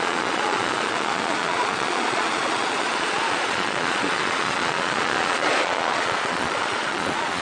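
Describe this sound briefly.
Small ocean waves breaking and washing up on a sandy beach: a steady rush of surf that swells briefly a couple of times.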